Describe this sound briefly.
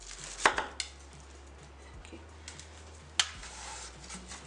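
A hand tool clicking and scraping against the metal oil pan of an industrial sewing machine as lint, thread scraps and needle bits are picked out of its corners.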